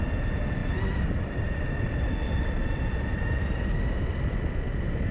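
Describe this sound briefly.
Arrma Kraton 6S RC car at speed, heard from its onboard camera: the motor and drivetrain whine steadily over a heavy rush of wind and road noise.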